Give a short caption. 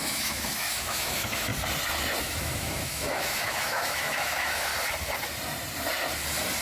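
A pressure-washer jet spraying water onto the steel rear bumper and underrun bar of a flatbed trailer and the wet concrete beneath. It makes a loud, steady hiss and spatter, with brief louder splashes here and there.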